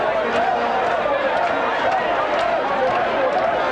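A packed crowd of many voices talking and calling at once, a loud steady din, with a few short sharp clicks on top.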